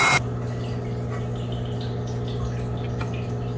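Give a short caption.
Cordless drill/driver driving a wood screw into pine.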